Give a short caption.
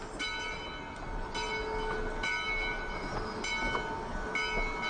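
1928 Shay geared steam locomotive No. 10 standing with steam hissing steadily.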